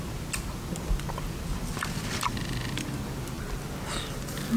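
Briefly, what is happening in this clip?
Scattered sharp clicks and ticks from a charcoal fire under a whole catfish roasting on a stick rack.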